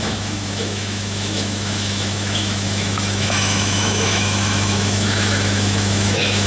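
Steady low electrical hum with a hiss over it, from the microphone and sound system, growing slightly louder.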